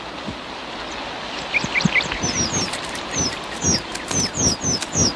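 Scissor-tailed flycatchers at the nest giving short, high chirps. The chirps start about one and a half seconds in and repeat several times a second over a faint outdoor hiss.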